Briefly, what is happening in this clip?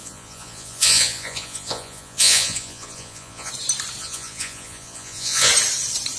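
Metal spatula knocking and scraping against a stainless steel wok while stir-frying pork pieces.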